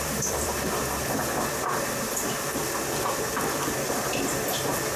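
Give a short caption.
Steady kitchen hiss, with a few faint soft clicks as raw minced meat is rolled between the palms into meatballs.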